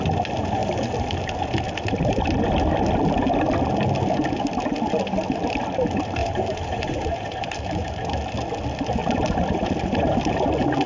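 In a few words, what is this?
scuba bubbles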